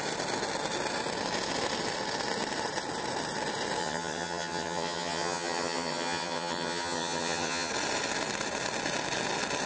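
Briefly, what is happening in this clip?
Stick-welding arc of an E6010 electrode running a downhill root pass on beveled steel plate: a steady crackle and hiss.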